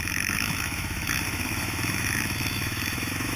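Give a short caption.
Honda TRX450R quad's single-cylinder four-stroke engine running under way, its pitch rising and falling with the throttle. Now and then there are brief knocks and rattles from the machine over bumps.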